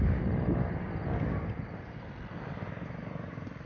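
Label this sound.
dirt bike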